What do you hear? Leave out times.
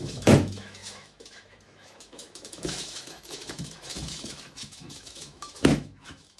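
West Highland white terriers scuffling with balloons.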